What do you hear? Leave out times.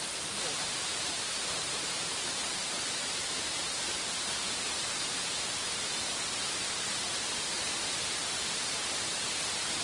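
Steady hiss of an FM radio receiver tuned to 56.4 MHz: the distant Vietnamese station arriving by F2-layer skip has faded down into the noise, so little or nothing of its programme comes through.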